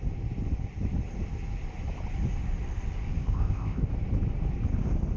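Wind buffeting the microphone of a camera on a road bike being ridden at speed: a loud, unsteady rumble.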